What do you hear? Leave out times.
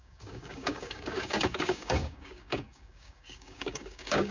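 Hard plastic interior trim panels of a Citroen Berlingo being prised and pulled off: clips popping loose and the panel knocking and rattling.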